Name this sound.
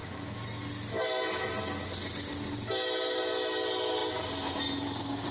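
freight train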